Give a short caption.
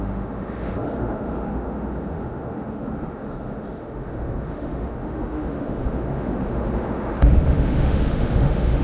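Passing road traffic.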